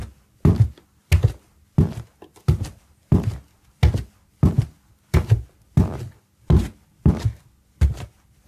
Footsteps Walking On Wooden Floor Medium Pace
Trainers, Sneakers, Quiet, Man, Shoes, Floor, Boots, Foley, Hard-Floor, Walk, High-Heels, Walking, Concrete, Wooden, Staggering, Woman, Footsteps, Hardwood-Floor, Trousers, medium-pace, Fabric, Clothing, Running, Heels, Wooden-Floor, Wood, medium-speed, Asphalt